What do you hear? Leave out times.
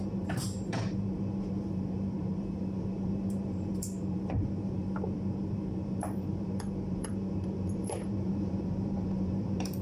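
Scattered sharp clicks and light metal taps from steel parts and hand tools being set and adjusted on a hand-operated die-blade bending machine, over a steady low hum.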